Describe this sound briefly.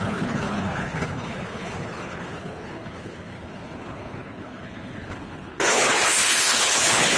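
Two F-35C fighter jets launched one after the other off a carrier's steam catapults.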